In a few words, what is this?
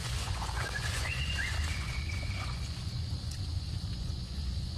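forest ambience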